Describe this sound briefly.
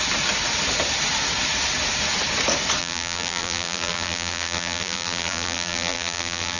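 Automatic packing machine for 24/6 staples running, fed by a vibratory bowl feeder: a steady, loud hissing machine noise with scattered sharp clicks.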